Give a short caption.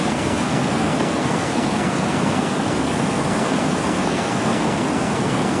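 Whitewater rapids rushing steadily.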